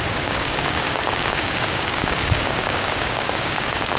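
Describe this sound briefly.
Steady rain falling on dry leaves and brush, with scattered sharp drops landing close by.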